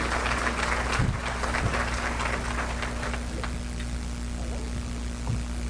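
Audience applauding, the clapping fading out about three seconds in, leaving room noise with a low steady hum.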